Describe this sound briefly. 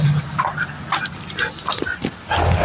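A dog being walked on a metal chain leash: scattered short clicks and jingles, with brief small vocal sounds from the dog.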